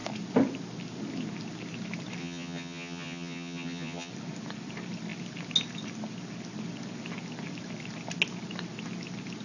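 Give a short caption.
Thin stream of tap water running faintly and steadily into a sink while a cat drinks from it.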